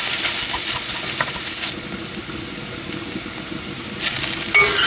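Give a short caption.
Mushrooms sizzling as they sauté in butter in a pot, with a wooden spatula stirring and scraping across the pot bottom.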